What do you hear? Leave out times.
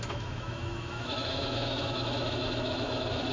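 A click.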